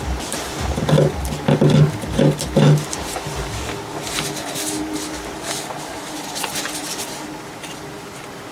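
Origami paper being handled and folded by fingers: a quick cluster of sharp paper crinkles and taps between about one and two and a half seconds in, then faint rustling.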